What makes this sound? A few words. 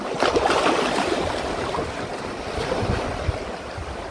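sea waves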